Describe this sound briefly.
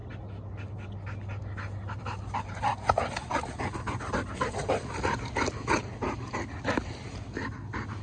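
Golden retriever panting quickly and rhythmically, close up, winded from running after the ball.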